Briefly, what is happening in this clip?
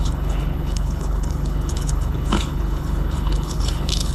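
Hands fitting a plastic number plate to a BMX bike's handlebars: small plastic clicks, crackles and scrapes.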